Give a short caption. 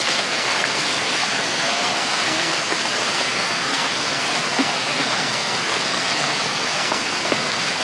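Steady rain falling in forest, an even hiss with scattered sharp drip ticks.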